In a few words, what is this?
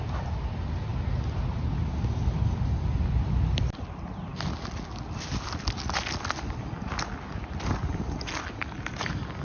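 footsteps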